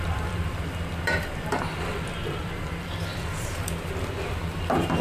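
Taro stolons and jackfruit seeds sizzling faintly in a metal pan on a low flame, over a low steady hum. A couple of light taps come in the first two seconds, and a brief louder noise near the end.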